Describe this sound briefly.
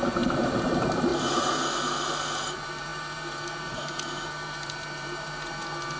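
A scuba diver breathing through a regulator underwater.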